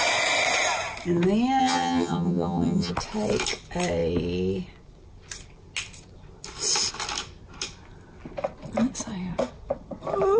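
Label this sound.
heat gun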